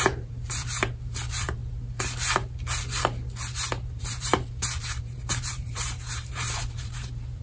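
1984 Donruss cardboard baseball cards being slid off a stack and flicked one by one by hand: about a dozen faint, short papery flicks and swishes at an irregular pace.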